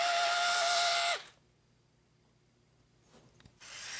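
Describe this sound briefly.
HO scale model train running along its track close by, a steady rattling, hissy rumble of the wheels and mechanism, cut off by edits several times.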